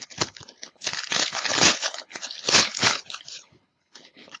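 Trading card pack wrapper crinkling loudly as it is torn open, a dense crackle from about a half to three seconds in, preceded and followed by a few soft clicks of handling.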